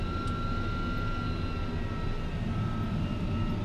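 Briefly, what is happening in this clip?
CAT Challenger MT865E tracked tractor running steadily under load while pulling a Vaderstad Carrier 1225 disc cultivator, heard from inside the cab: a dense low engine drone with a steady high whine over it.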